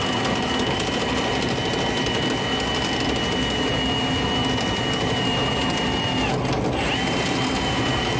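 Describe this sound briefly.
Drill-driven Ridgid K9-204 FlexShaft drain cleaner spinning its cable in a kitchen sink drain line, a steady motor whine.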